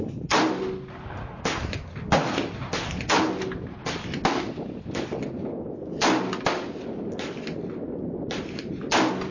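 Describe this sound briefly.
An AR-15-style rifle firing more than a dozen shots at an irregular pace, each a sharp crack, some louder than others.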